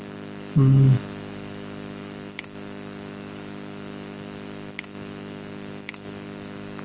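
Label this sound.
computer mouse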